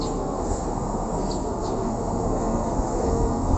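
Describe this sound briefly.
Outdoor ambience by a river.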